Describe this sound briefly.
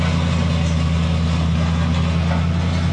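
Pickup truck engine running steadily at low speed while towing a steel I-beam land plane, with gravel crunching and small stones clicking as the plane scrapes along the road surface.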